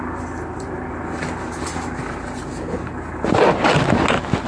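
Handling noise: a quick cluster of sharp clicks and knocks about three and a half seconds in, after a stretch of faint steady hum.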